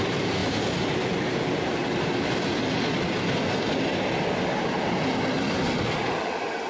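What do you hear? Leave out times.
EP07 electric locomotive pulling a passenger train out of the station.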